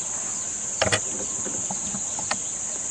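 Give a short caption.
Steady high-pitched drone of insects.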